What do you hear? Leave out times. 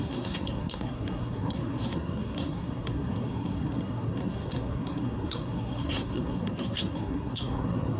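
Chewing crab meat, with scattered sharp clicks and crackles of blue crab shell being picked apart by hand. A steady low hum runs underneath.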